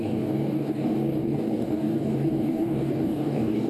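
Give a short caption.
Steady cabin drone inside a T-38 jet in flight: the noise of its twin turbojet engines and rushing air, with a faint steady hum.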